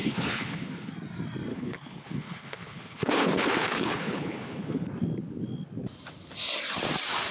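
Skyrocket fireworks bursting in the air: two loud bangs, about three seconds in and about six and a half seconds in, each fading into a crackling tail, with a few sharp pops between them.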